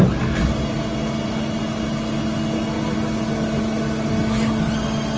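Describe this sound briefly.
Star Micronics SV-20 Swiss-type CNC lathe running: a steady hum under several motor whines that rise, hold and fall as the slides and tool blocks move, with a few sharp clunks along the way.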